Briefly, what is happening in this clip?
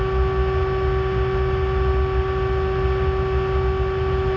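Icon A5's propeller and motor running at a steady cruise, a loud, even pitched drone with overtones that barely changes in pitch, with wind rushing over the camera underneath.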